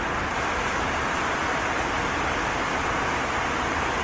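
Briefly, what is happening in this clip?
Steady cabin noise of a jet airliner at cruise.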